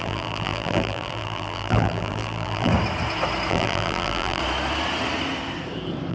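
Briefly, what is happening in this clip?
Automated side-loader garbage truck with a Labrie body, its diesel engine running while the hydraulic arm grabs, lifts and empties a wheeled recycling cart, with a series of sharp clanks and bangs.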